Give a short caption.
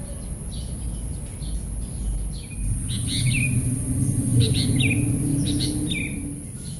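Small songbirds chirping in repeated short calls, many sliding downward, over a steady high hiss.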